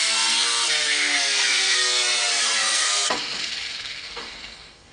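Grinder with a cut-off wheel cutting through a steel car fender: a loud whine over a hiss of grinding, its pitch slowly falling. About three seconds in the cutting stops and the whine dies away.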